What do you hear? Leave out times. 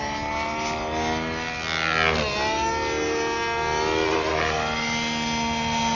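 Radio-controlled helicopter's HWC 29cc two-stroke gasoline engine and rotor blades in flight, the engine note rising and falling as the load changes.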